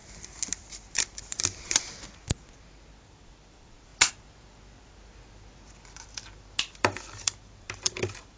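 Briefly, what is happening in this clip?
A Congo African grey parrot tapping and pecking its beak against a window sill and frame: runs of sharp, rapid clicks with short pauses between.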